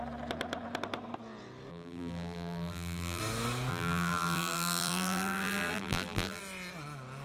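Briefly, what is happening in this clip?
Modified Honda Civics accelerating hard away, one after the other. Each time the engine note climbs steeply through the revs and drops at the upshift, with sharp exhaust crackles and pops around the shifts.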